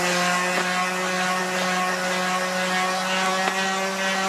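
Handheld electric sander running at a steady speed, held against a steel slip-clutch plate to grind off burnt friction-disc material and rust; an even, steady motor hum.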